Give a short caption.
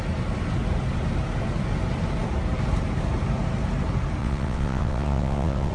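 Steady road and wind noise of a car travelling at highway speed, heard from inside the cabin.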